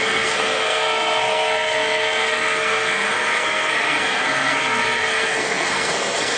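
A sound-equipped O-gauge model locomotive blowing its horn: one long, steady multi-note chord that cuts off about five and a half seconds in, over the steady hum and noise of trains running on the layout.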